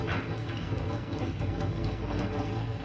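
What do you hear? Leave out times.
Soya chunks and cabbage softly sizzling in a frying pan.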